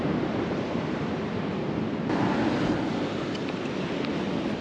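Ocean surf washing onto a sandy beach: a steady rush of breaking waves, with wind buffeting the microphone.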